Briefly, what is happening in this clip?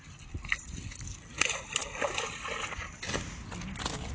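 Water splashing and sloshing irregularly, with scattered sharp clicks and splats, starting abruptly.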